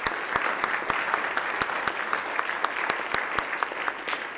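Applause from a roomful of people, with many sharp individual claps from someone close by standing out above the general clapping. It begins abruptly and starts to thin near the end.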